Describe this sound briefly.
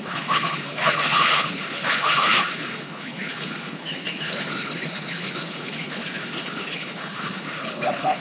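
Birds calling.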